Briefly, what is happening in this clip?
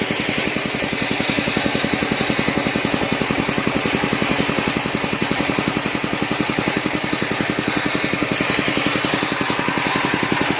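Engine-driven portable circular sawmill running steadily, its large blade ripping sengon (albizia) wood as planks and logs are fed through it.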